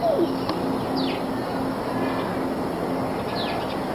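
Steady outdoor background noise, with a faint low hum that comes and goes and a couple of brief, high, falling bird chirps, about a second in and again near the end.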